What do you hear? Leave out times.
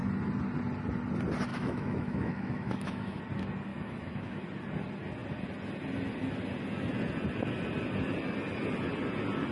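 Combined passenger and InterCity train pulling out of a station and running past.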